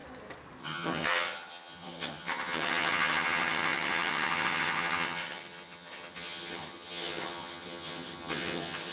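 Stainless-steel linear weigher running on a glucose weighing cycle. A couple of sharp metal clacks come a second or two in. Then the vibratory feeder buzzes loudly and steadily for about three seconds as it feeds glucose into the weigh hopper, and near the end there is a rustling hiss of product pouring through.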